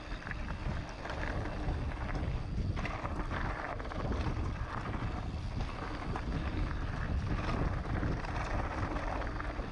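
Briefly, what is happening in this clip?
Wind buffeting the microphone of a camera on a mountain bike descending a dirt singletrack, with the tyres rolling over the dirt and the bike rattling over bumps.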